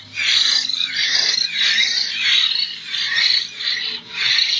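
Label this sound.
hill myna chick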